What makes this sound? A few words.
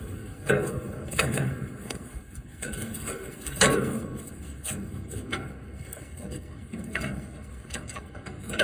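metal bracket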